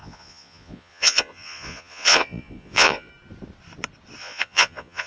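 A run of sharp clicks and knocks close to the microphone, about seven over a few seconds, some with a brief metallic ring. This is handling noise on the rifle and thermal scope, not a shot. A faint high hiss runs underneath.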